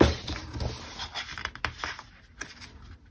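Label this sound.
paper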